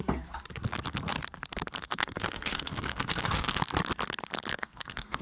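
Phone microphone handling noise: fingers gripping and rubbing over the phone give a dense crackle of rustles and small clicks. It starts abruptly just after the beginning.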